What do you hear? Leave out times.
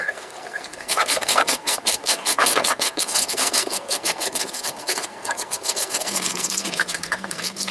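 Stiff handmade fibre brushes scrubbing black paint onto the rough surface of a sculpted statue, in quick scratchy strokes.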